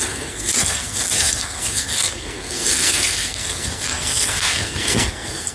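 Soft, irregular rustling and crackling, a few short bursts a second, from footsteps brushing through grass along the stream bank.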